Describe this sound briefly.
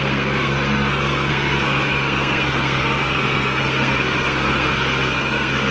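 Two Ford diesel tractors running at full throttle, engines labouring steadily under heavy load as they pull against each other in a chained tug-of-war.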